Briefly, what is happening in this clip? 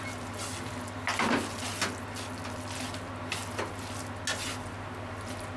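Noodles, onions and mushrooms sizzling in a frying pan as they are stirred and tossed with a wooden spatula and chopsticks, which knock and scrape against the pan.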